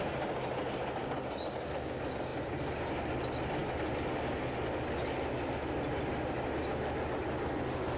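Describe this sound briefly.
Mini combine harvester harvesting wheat: its engine and its cutting and threshing machinery run steadily under load.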